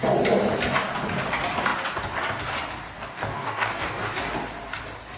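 A small dog scrabbling about on a tiled floor and doormat: its claws click and scuff in quick irregular runs, with a louder rough scuffling in the first second.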